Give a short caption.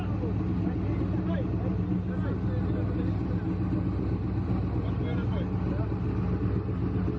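Street-race car's V8 idling loudly and steadily.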